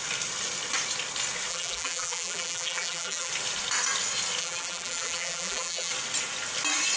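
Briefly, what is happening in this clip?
Chopped onions sizzling as they drop into hot oil and whole spices in a pressure cooker.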